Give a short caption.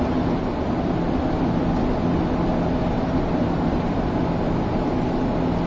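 Car driving steadily on an expressway: continuous road and tyre noise with a low engine hum, unchanging throughout.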